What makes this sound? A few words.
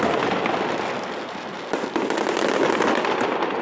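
fireworks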